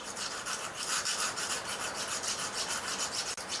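A nail file rasping quickly back and forth over the point of a steel nail, several strokes a second, smoothing the rough-edged tip so it works as an awl.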